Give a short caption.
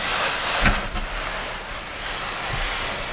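A wooden tabletop being wiped by hand.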